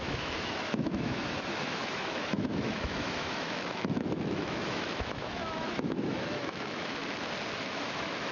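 Fireworks display going off: a dense, continuous crackle, dipping briefly about every one and a half seconds.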